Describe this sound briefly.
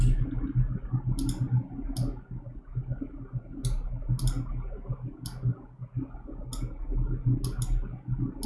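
Computer mouse button clicking at irregular intervals, often in quick doubles and triplets, over a steady low hum.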